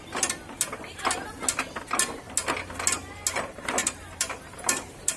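Plastic playground rocking ride creaking as a small child rocks on it, one short creak at each swing, about twice a second.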